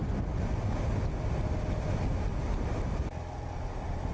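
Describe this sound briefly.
Touring motorcycle on the move.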